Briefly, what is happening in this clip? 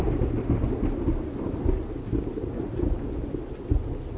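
Rain falling during a thunderstorm, with thunder rumbling on and off.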